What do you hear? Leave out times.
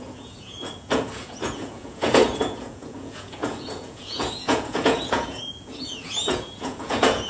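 Irregular mechanical clunks and knocks as a 1991 Suzuki Vitara's carburetted petrol engine is turned over slowly by hand through a jacked-up rear wheel in gear. The ignition is off, so the engine draws in fuel-air mix without firing.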